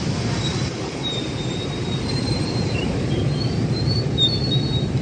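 Many small motorcycle engines idling and revving together in a steady low drone, with a few faint short high tones over it.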